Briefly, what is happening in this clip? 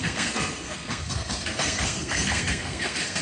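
Mixed freight cars of a CSX manifest train rolling past: a steady rumble of steel wheels on rail, with rapid clicking as the wheels cross rail joints.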